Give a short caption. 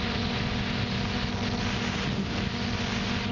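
Quadcopter drone's motors and propellers humming steadily, heard close up from the drone itself.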